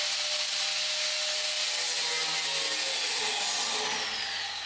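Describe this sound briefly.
Power tool grinding sheet steel, trimming a patch piece to fit, with a steady rasping hiss.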